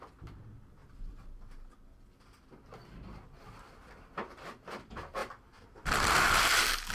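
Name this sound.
foil wrappers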